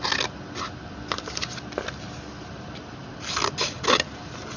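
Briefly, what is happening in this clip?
Scissors snipping through a folded sheet of paper: short separate cuts.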